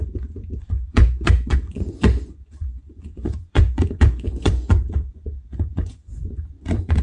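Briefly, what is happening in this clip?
Irregular plastic clicks and knocks as the plastic manifold of a Yamada NDP-15FPS air diaphragm pump is rocked and wiggled by hand off its mounting studs. The clicks come in uneven clusters over dull handling thumps.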